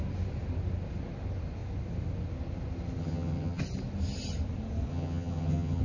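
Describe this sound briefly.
MTR metro train running, heard from inside the carriage: a steady low rumble with a faint electric motor whine that rises and falls, and a few sharp clicks.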